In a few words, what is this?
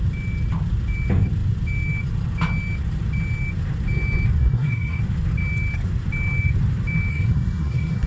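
reversing beeper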